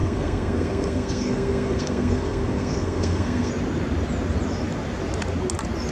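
Outdoor ambience: small birds chirping in short high notes over a steady low hum, with a couple of sharp clicks shortly before the end.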